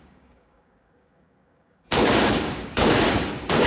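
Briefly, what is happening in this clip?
Zastava ZPAP92 AK pistol in 7.62 firing five semi-automatic shots on an indoor range.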